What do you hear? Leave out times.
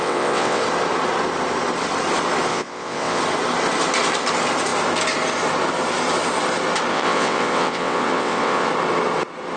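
Liebherr R 954 B demolition excavator's diesel engine running under load, with a continuous din of crunching, grinding and metal scraping as its demolition attachment tears into a building's roof structure.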